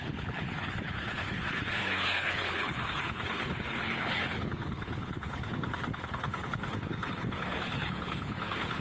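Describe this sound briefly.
Two-wheel hand tractor's single-cylinder diesel engine running steadily under load as it ploughs a flooded rice paddy.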